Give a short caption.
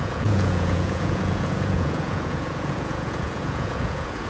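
Ferrari F8 Spider's twin-turbo V8 running hard under a steady rush of wind and road noise.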